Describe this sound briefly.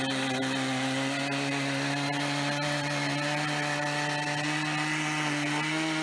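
Stihl MS 880 two-stroke chainsaw running steadily under load on a chainsaw mill. Its long bar and chain are ripping lengthwise through an oak log. The engine note holds nearly constant, wavering slightly in pitch as the cut goes on.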